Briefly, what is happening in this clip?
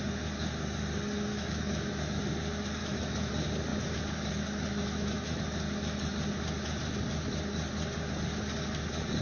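Rail flash-butt welding: the KCM005 welding head crackles and sizzles as it flashes the clamped rail ends, over the steady drone of the truck's engine.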